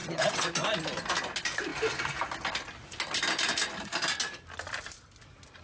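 Irregular metallic clinking and clattering of hand tools and metal parts being handled, dense at first and thinning out near the end.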